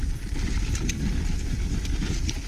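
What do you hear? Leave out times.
Mountain bike descending a dirt forest trail: a steady low rumble of tyres on dirt and wind on the microphone, with scattered clicks and rattles from the bike.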